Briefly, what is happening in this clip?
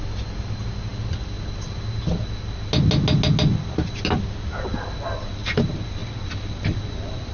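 Hand hammer striking a car-spring steel bar on an anvil.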